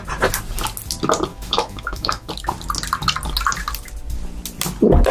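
A person gulping a small bottled drink in a run of quick swallows, with a short loud vocal gasp about five seconds in.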